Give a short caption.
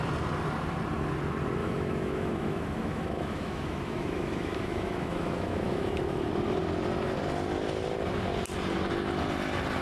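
Boeing 777-300's Rolls-Royce Trent 800 jet engines as the airliner lands.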